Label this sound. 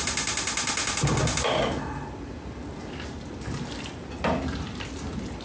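gas stove igniter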